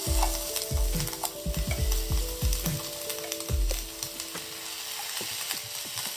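Sliced cabbage, green onion and carrot tipped into hot oil in a non-stick frying pan, sizzling with crackles and light clicks as the pieces land.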